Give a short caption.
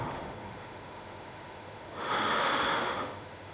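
A person's breathing.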